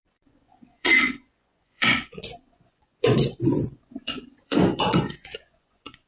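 Metal fork and spoon clinking and scraping against a ceramic plate and bowl while eating: about ten sharp, irregular clinks, some with a brief ring.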